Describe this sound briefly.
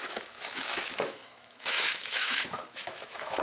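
Plastic shrink-wrap and a paper sheet crinkling and rustling as a card box is handled, in bursts, with a few sharp clicks.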